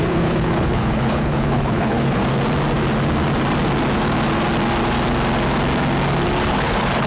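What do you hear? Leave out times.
Race car engine running hard at racing speed, heard from inside the car, so loud that the recording is overloaded throughout. Its pitch falls and climbs again a few times, around the turns of the track.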